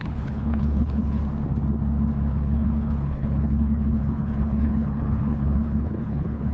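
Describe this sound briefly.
A chip-tuned Seat Leon Cupra's VR6 engine running at a steady, unchanging speed, heard at its twin exhaust tips as a low, even note.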